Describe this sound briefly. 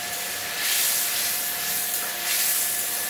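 Spiced gravy bubbling in a metal kadai with a steady hiss.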